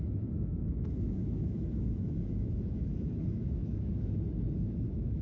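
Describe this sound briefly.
Steady low rumble of a jet airliner heard from inside the passenger cabin as it rolls along the runway for takeoff.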